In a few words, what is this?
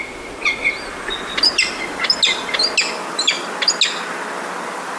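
falcon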